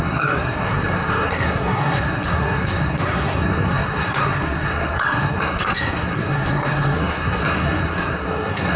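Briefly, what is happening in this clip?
Spoon and chopsticks clinking against porcelain bowls during eating, a scattering of short, sharp clinks with a brief ring.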